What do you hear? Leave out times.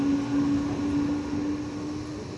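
MEMU electric multiple-unit train pulling out of the station past the platform. Its rolling rumble carries a steady whine that slowly rises in pitch as it gathers speed.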